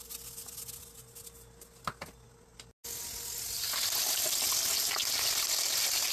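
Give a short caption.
Hot oil in a wok sizzling hard as food fries.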